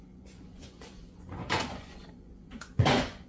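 A spoon scraping thick blended chutney out of a blender cup, then two sharp knocks near the end as the upturned cup is tapped against the tub to empty it.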